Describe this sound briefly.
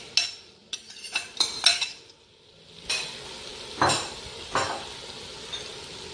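Boiled chana dal being scraped out of a bowl into a steel cooking pot: a run of quick scrapes and clinks of the utensil against the pot.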